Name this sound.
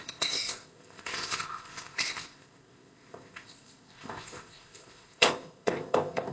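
plastic sack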